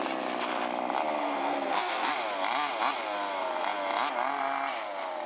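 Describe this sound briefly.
MCD Evo3 Ultimate RC buggy's 30.5cc reed-case two-stroke engine, loud and revving up and down over and over as the buggy accelerates and backs off. It is running far too rich, as its owner says, but still pulls hard.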